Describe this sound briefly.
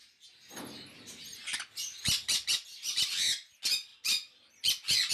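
Caged parrots chirping and squawking: many short high calls in quick runs.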